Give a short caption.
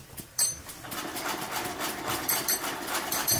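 Small vintage sewing machine stitching, its needle mechanism clattering in quick even runs that stop briefly a few times.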